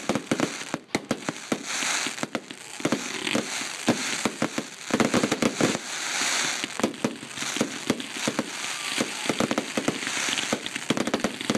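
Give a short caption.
Fireworks display finale: a continuous barrage of rapid, overlapping bangs and pops from aerial shells bursting one after another.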